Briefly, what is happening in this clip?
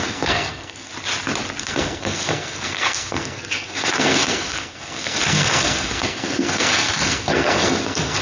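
Plastic wrapping film and bubble wrap crinkling and rustling as hands pull and tear them off a parcel, in uneven spells with a few sharp crackles.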